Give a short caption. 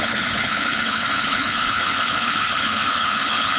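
N-gauge model locomotives running on the layout: the small electric motors give a steady, slightly wavering whine over the rolling of wheels on track.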